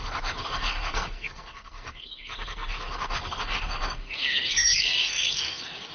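Pencil scratching on paper in two short stretches, as when writing words by hand. Near the end comes a louder, higher sound with falling tones, then it stops.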